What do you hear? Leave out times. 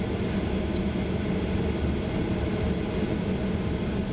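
Steady cabin noise inside a Boeing 737-800 taxiing: its CFM56 engines running at low taxi power under the rush of cabin air, with a low hum that holds steady throughout.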